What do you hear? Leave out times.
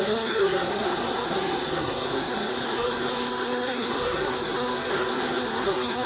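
Mini quadcopter's four electric motors and propellers whining steadily in flight, heard through the onboard camera.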